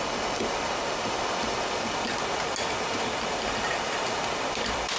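Steady hiss of a barbecue-lighter torch flame heating a pinion gear on a motor shaft, expanding it so it can be worked off, with scattered small metallic clicks. A few louder clicks come near the end, just before the hiss cuts off suddenly.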